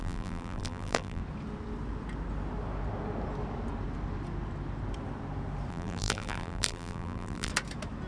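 Sharp metallic clicks from handling a hurricane oil lantern while it is lit: one about a second in and a quick cluster of three or four near the end, over a steady low rumble.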